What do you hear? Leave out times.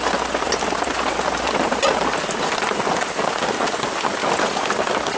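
Steady rain falling, with many small drop ticks close by.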